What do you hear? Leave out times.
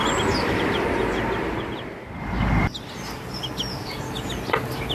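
Week-old Silkie chicks peeping, with many quick, high cheeps, beside their Silkie hen.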